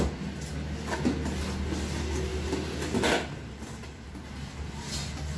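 Cardboard box being unpacked by hand: scattered knocks and scrapes of cardboard flaps and packed inner boxes, the loudest a little under three and a half seconds in, over a steady low hum.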